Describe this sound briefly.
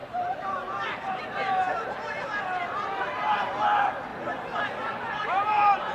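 Track-side spectators shouting and cheering runners on. Many raised voices overlap in short, high-pitched yells.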